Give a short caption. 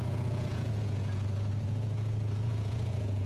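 Big-block V8 engine of a custom rock-crawling truck running steadily at low revs.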